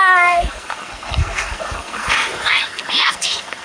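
A child's drawn-out, high-pitched "bye" whose pitch rises then falls, lasting well under a second. It is followed by faint bumps and soft breathy rustling as the phone camera is handled.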